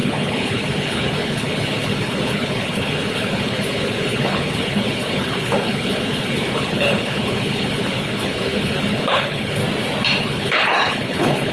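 A wooden spoon stirring soup in a metal pot, with a few sharp knocks and clinks of the spoon and bowl against the cookware, the loudest cluster a couple of seconds before the end. A steady rushing noise sits underneath throughout.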